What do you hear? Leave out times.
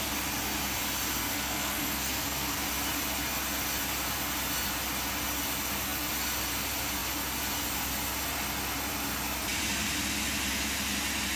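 A machine running steadily: a motor's low hum under a constant hiss.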